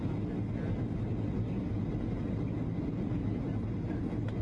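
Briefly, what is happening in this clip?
Steady cabin noise of a four-engine jet airliner in cruise, heard from inside the cabin at a window seat: a constant low rumble of engines and airflow.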